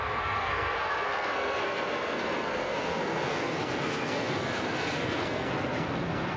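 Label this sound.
jet airliner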